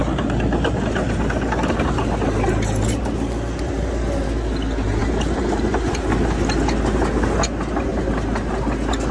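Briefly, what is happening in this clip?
Diesel engine of heavy earthmoving machinery running steadily.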